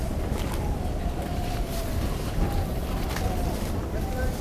Düsseldorf, airport, luggage transportation belt - düsseldorf, airport, luggage transportation belt
in the arrival zone, a luggage transportation belt - microphoned closely - in the background passengers talking
soundmap nrw - social ambiences and topographic field recordings